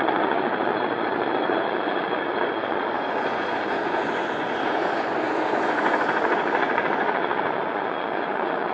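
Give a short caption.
Firefighting helicopter flying, its engine and rotor blades beating steadily.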